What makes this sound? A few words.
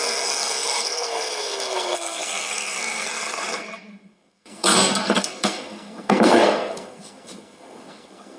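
angle grinder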